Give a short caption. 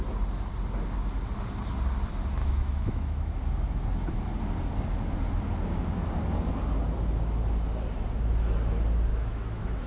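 City street traffic.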